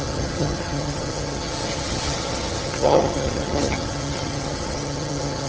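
Steady electrical hum and faint hiss of a telephone line, with two brief faint indistinct sounds about half a second in and three seconds in.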